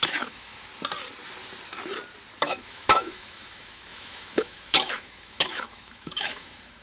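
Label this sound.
wok stirring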